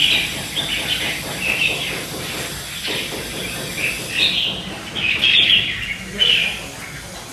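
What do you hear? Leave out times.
Many caged red-whiskered bulbuls calling together, a continuous overlapping chorus of short, high chirps and whistled notes.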